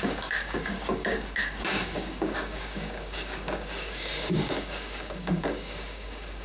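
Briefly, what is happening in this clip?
Bar clamps being set and tightened on a freshly glued wooden rail: a scatter of short clicks and knocks of the clamp jaws and bars against the wood.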